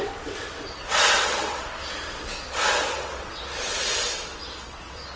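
Heavy breathing of a weightlifter standing between reps of heavy paused back squats with the barbell on his back: a forceful exhale at the start as he finishes the rep, then three deep breaths about a second and a half apart as he catches his breath and braces for the next rep.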